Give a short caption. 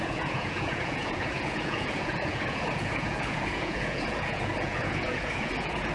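Steady low rumble and rushing noise of fire engines running at a fire scene, their engines and pumps going without a break.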